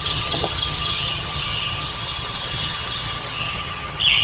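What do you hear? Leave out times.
Several songbirds singing in a spring forest, their songs overlapping.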